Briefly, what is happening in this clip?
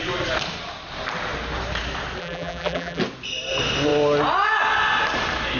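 Table tennis balls being struck and bouncing off paddles and tables, a run of short, high, hollow clicks from rallies on several tables, with people talking in the background.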